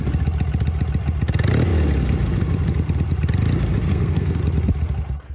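1962 Norton 650SS parallel-twin engine running with a deep, throaty exhaust note through the cigar-shaped Manxman silencers. It is revved briefly about one and a half seconds in and then switched off near the end, the sound dying away.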